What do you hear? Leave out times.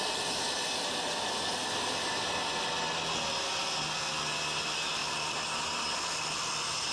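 Handheld corded circular saw running and cutting through a 2x8 board, a loud steady sawing.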